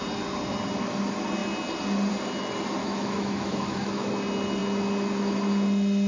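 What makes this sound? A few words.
CNC router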